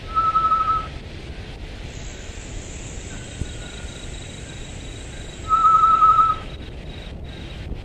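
A hunter whistling an imitation of the macuco (solitary tinamou) call to lure the bird: two short, quavering whistles on one pitch, about five seconds apart.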